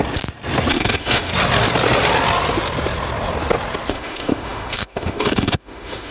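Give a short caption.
Dent pulling on a steel truck cab panel: a small slide hammer is welded onto the sheet metal and knocked outward, giving a run of irregular sharp knocks.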